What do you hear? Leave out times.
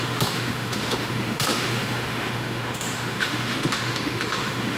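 Computer keyboard typing: scattered light key clicks over a faint steady hum.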